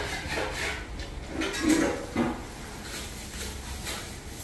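A metal wire strainer knocking and scraping against a kadhai of frying oil: a few sharp clanks in the first two and a half seconds, then quieter, over a low steady rumble.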